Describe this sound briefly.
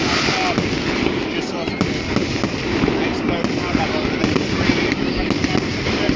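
Aerial fireworks display: a continuous, rapid barrage of bangs and crackling from shells bursting, over a steady rumble.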